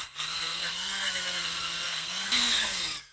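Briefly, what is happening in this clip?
Small handheld rotary tool running with a wheel pressed against the teeth of a small steel bevel gear, cleaning them bright.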